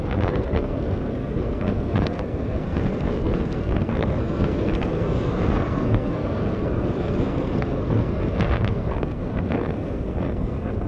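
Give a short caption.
Wind buffeting the microphone of a camera on a moving road bicycle, a steady low rumble with road noise and scattered short knocks.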